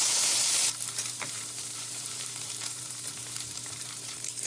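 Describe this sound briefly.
Corn kernels sizzling in a hot nonstick frying pan while being stirred with a silicone spatula.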